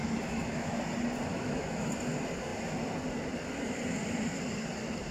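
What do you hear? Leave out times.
Electric multiple unit commuter train passing on the near track: wheels running on the rails with the electric traction motors humming.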